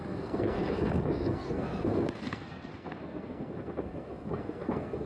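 A barrage of fireworks: overlapping bangs and crackles, one after another, with one sharp loud bang about two seconds in.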